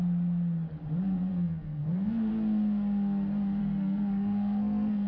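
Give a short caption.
Honda Civic EP3 race car's four-cylinder engine running hard on track.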